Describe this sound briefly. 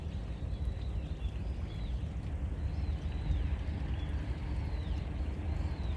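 Outdoor ambience: a steady low rumble with small birds chirping faintly here and there.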